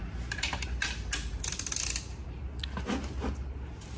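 3/8-inch-drive ratchet clicking in quick runs, with metal-on-metal ticks, as the connecting-rod cap bolts are loosened on a Nissan SR20DET engine block.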